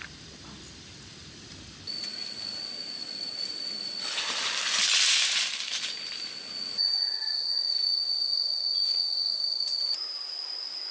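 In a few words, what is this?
insects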